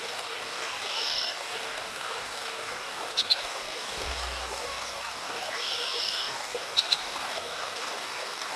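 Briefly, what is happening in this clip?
Pond ambience: a steady rushing hiss.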